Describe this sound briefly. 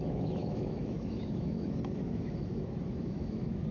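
Outdoor ambience: a steady low rumble with faint, high chirps of birds or insects.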